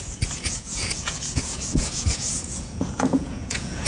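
A whiteboard being wiped with an eraser: repeated scratchy rubbing strokes across the board, with a few light knocks.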